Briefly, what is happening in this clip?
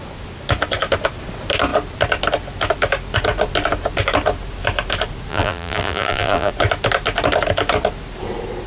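Typing on a Logitech MX Mechanical Mini for Mac with low-profile Tactile Quiet mechanical switches, keys pressed quite hard: quick runs of dampened key clicks broken by short pauses.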